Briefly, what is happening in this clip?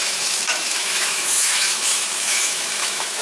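Cornstarch-coated chicken sizzling in oil in a skillet.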